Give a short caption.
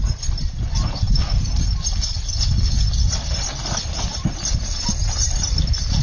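Hooves of a pair of bullocks clopping on a dirt track as they pull a cart loaded with sugarcane, over a steady low rumble.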